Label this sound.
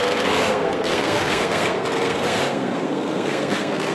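motorcycle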